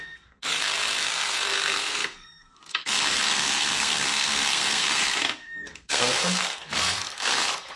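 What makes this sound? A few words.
electric ratchet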